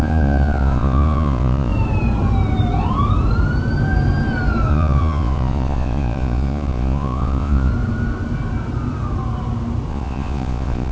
sound-Sirens from inside apartment
Recording of ambulance/police sirens in Washington DC (from inside an apartment)
rescue, police, ambulance, siren, emergency, sirens